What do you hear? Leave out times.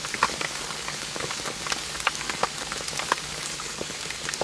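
Rain falling on a garden pond: a steady hiss of drops hitting the water, with many sharp single drop splashes standing out.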